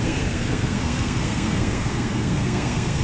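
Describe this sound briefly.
Steady background noise of a factory floor, an even drone with no distinct knocks, tones or voices.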